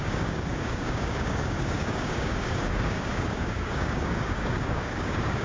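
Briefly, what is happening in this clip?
Steady wind rush on a motorcycle-mounted camera's microphone while a 2005 Honda VFR 800 rides at road speed, with the bike's running noise underneath.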